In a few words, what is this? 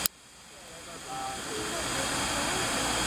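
bus engine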